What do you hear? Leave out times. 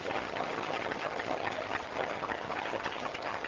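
Audience applauding.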